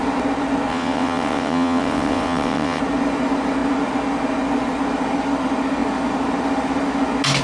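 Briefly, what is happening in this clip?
Old desktop computer humming steadily, its cooling fans running while it boots.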